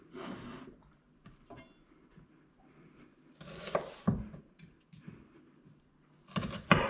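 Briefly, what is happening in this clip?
Chef's knife cutting an onion on a bamboo cutting board: slow, separate cuts, each ending in a knock of the blade on the wood.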